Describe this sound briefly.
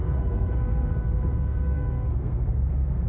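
Mahindra Bolero's cabin at highway cruising speed of about 100 km/h: a steady low drone of engine and road noise that holds even throughout.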